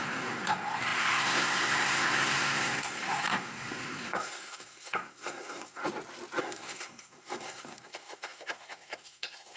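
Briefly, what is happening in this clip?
Beaten egg sizzling in a frying pan as a thin egg sheet cooks.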